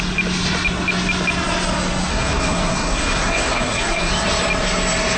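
Distant whine of a Freewing Intruder RC jet's AvantiS v2 electric ducted fan flying past, slowly falling in pitch. Crickets chirp in short groups of pulses.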